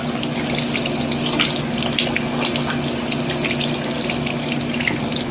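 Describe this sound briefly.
Bathroom tap running into a sink with irregular splashing as water is cupped and splashed onto the face to rinse off cleanser.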